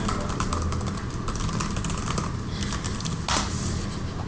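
Typing on a computer keyboard: a quick run of keystrokes, with one louder key press about three seconds in.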